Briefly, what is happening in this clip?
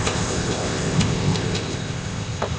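Street background at a roadside food stall: a steady low hum with a few scattered sharp clicks and knocks.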